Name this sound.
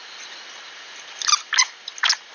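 fillet knife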